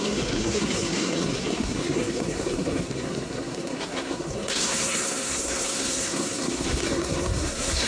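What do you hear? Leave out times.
Battered fish fillets frying in oil in a cast-iron skillet.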